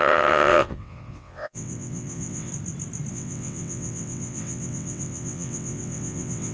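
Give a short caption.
A domestic sheep bleating.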